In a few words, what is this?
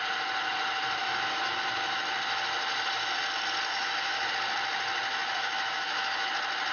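milling machine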